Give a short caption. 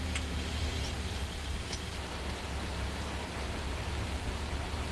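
Linde 39X forklift's engine idling steadily: a low, even hum under a faint hiss.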